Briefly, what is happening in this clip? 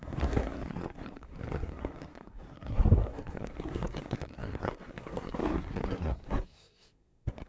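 An ASMR ear-cleaning stick (a feather ear rod) brushing and scraping right against a binaural ear microphone, making dense close-up rustling and scratching that is heavy in the low end.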